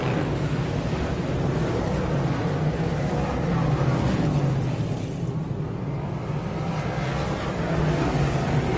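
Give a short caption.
Dirt modified race cars' V8 engines running on the track.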